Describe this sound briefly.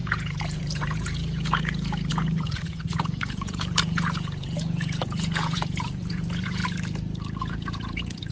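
Water trickling and dripping from a hand into a plastic basin of water, with scattered small drips and splashes.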